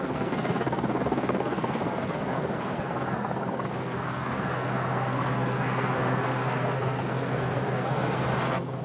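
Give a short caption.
Westland Sea King rescue helicopter's rotors and turbine engines running steadily, with a constant low drone under a loud rushing noise.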